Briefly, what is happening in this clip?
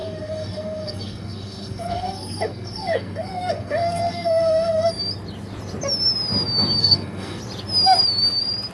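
A dog whining.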